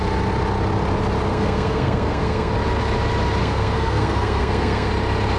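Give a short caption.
Honda GX270 single-cylinder four-stroke engine of a Sodi RT10 kart running hard at racing speed.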